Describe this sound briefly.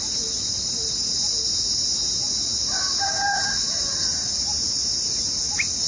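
Steady, shrill chorus of crickets.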